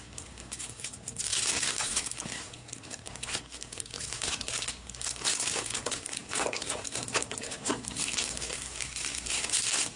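A stack of Topps Chrome baseball cards flipped through by hand: the glossy chromium cards slide and flick against one another in an irregular run of crisp scraping clicks.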